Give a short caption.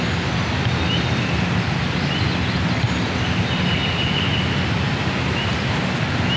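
Woodland ambience.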